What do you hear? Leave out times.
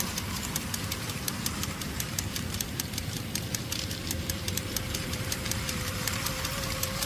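Toy train built from drink cans, driven by a small DC motor, rolling on concrete: a steady low rumble with a faint hum and regular light clicking.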